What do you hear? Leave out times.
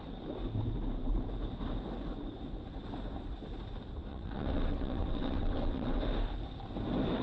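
Wind buffeting the microphone and a snowboard sliding over snow during a run.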